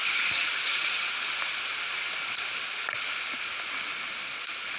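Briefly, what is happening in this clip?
Steady hiss of rain falling on the creek and the surrounding forest, broken by a few sharp taps.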